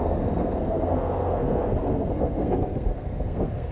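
Sport motorcycle running along at about 40 km/h, its engine drone mixed with heavy wind rushing over the action camera's microphone.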